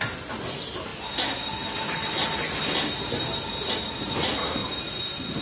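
Automatic three-in-one diaper case-packing line running: steady conveyor and machine noise with scattered clacks. A thin, steady high whine comes in about one and a half seconds in.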